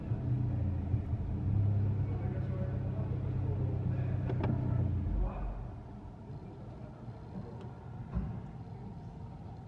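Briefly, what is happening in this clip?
Golf 8 GTI's turbocharged 2.0-litre inline-four idling steadily, heard from inside the cabin.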